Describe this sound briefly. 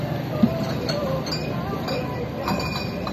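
Irregular clinks and knocks of dishes and metal cooking utensils.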